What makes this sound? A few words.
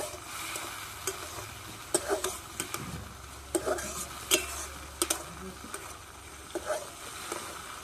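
spatula on wok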